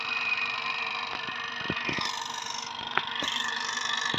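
Steady drone of a running water pump set, with about eight light clicks and knocks scattered through it as a small fitting on the pump is handled and screwed on.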